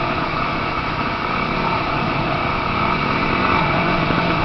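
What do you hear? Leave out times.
Dirt bike engines running, the engine note rising and falling with the throttle.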